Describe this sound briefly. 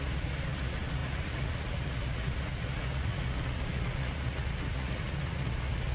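Tour helicopter's engine and rotor heard from inside the cabin in steady flight: a constant loud rushing noise over a steady low hum.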